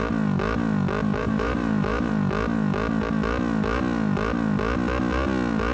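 Sport motorcycle engine revved in quick, repeated throttle blips, about two or three a second, with crackling pops from its aftermarket slip-on exhaust, heard close at the muffler outlet.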